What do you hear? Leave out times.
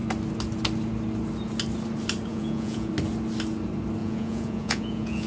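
Hands pressing and spreading oiled parotta dough on a stone counter, with a few short scattered taps.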